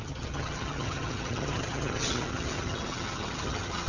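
Ashok Leyland bus's H-series diesel engine running steadily under way, heard from inside the cab with road noise, and a brief hiss about two seconds in.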